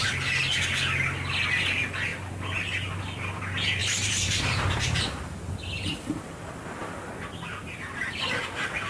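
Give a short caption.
Budgerigars chattering: a continuous stream of warbling, chirps and squawks, over a low hum.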